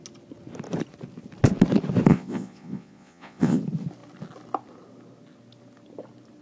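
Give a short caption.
Someone drinking iced coffee from a cup held right at the microphone: slurping and swallowing with clicks and knocks from the cup.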